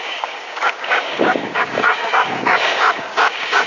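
A dog panting in quick, regular breaths, about three a second.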